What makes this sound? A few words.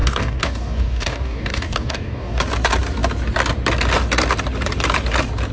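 blister pack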